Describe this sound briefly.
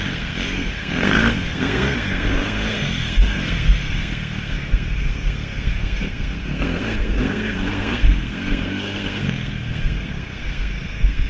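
Motocross bike engine revving up and down hard between gears and corners as it is raced around the track, heard through a helmet-mounted camera with wind noise. Scattered sharp knocks come from the bike hitting bumps and landing.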